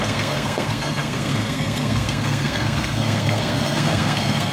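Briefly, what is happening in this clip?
Small coal-dust pellet press running steadily with an even, low machine hum and a couple of faint knocks.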